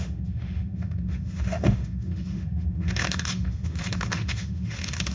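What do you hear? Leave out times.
Hands squeezing and crumbling chunks of reformed cornstarch and gym chalk, an irregular run of powdery crunching and squeaking.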